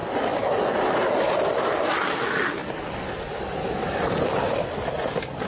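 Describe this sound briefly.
Skateboard wheels rolling on hard ground, with sharp clacks of the board being popped and landed during tricks.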